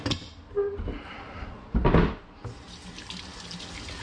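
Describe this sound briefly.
A few knocks at the sink.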